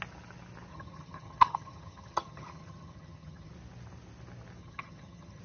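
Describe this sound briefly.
A saucepan of green beans and Little Smokies bubbling on an electric stove just switched off, the boil slowly dying down. Scattered sharp clicks and pops sound over it.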